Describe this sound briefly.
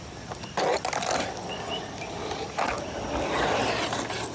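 RipStik caster board rolling on asphalt.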